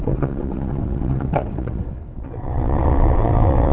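Road noise of a moving car heard from inside the cabin, with a few faint clicks. About two and a half seconds in, it cuts to another recording with a louder, steady rumble of tyres and engine.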